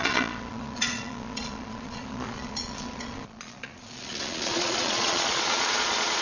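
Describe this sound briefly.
Belt grinder running, with a small metal part held against the belt and ground in spells, the grinding noise dropping and coming back.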